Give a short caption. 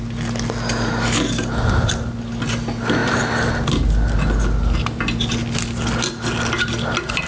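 Hands handling a pop-up headlight assembly and its wiring: light plastic and metal clicks, clinks and scrapes, over a steady low hum.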